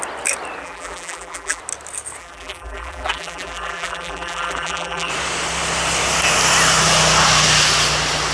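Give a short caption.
A motor vehicle passing at a distance.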